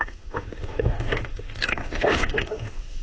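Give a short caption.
Underwater sound of seawater sloshing and gurgling around a camera held just below the surface: a steady low rumble with several louder rushing swells and small clicks.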